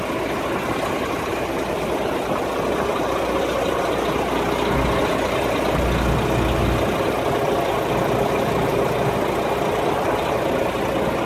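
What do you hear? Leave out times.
DAF XF 460 tractor unit's straight-six diesel engine idling steadily.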